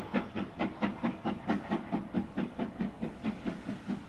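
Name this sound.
steam locomotive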